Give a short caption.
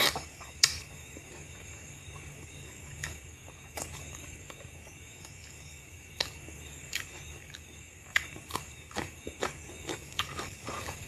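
Close-miked eating by hand.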